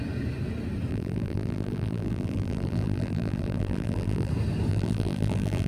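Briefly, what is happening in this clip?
Double-stack intermodal freight train passing at speed, a steady rumble of its well cars on the rails.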